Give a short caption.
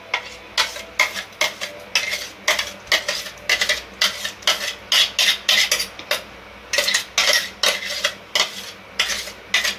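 Steel spoon scraping and knocking against a stainless-steel mixer jar and bowl while scooping out thick blended carrot purée.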